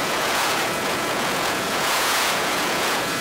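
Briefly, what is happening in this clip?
Loud, overloaded rush of wind and propeller noise from an RC plane in flight, picked up by a recorder taped to the airframe, with a faint steady motor whine underneath. The rush swells and eases slightly as the plane manoeuvres.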